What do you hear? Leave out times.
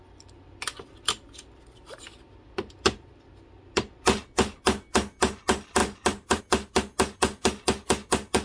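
Metal-on-metal tapping as a flat punch is struck against the bent leading edge of an aluminum RC-boat rudder lying on a plastic cutting board, working the bent edge back into shape. A few scattered taps come first.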